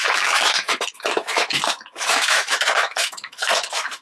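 Trading card pack wrapper crinkling and tearing in a run of short bursts as it is peeled open by hand.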